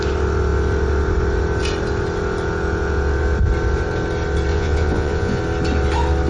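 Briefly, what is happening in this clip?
Steady hum of several even tones, with scattered light clicks and a few low knocks from handling a wire bird cage and fitting its fiber spokes.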